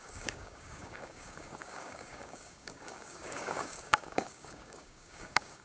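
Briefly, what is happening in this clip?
Footsteps forcing a way through dense dry grass and bare brush: stems and branches rustling and scraping against clothing, with frequent sharp snaps of twigs.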